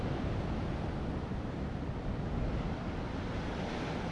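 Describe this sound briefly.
Ocean surf breaking and washing, with wind buffeting the microphone.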